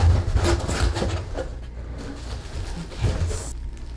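Rummaging in a cardboard shipping box: packing material rustling and cardboard scraping, with a few dull knocks, busiest in the first second.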